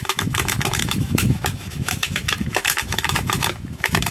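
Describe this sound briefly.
A rough sandpaper fig leaf rubbed quickly back and forth over a small hand-held object to sand and polish it.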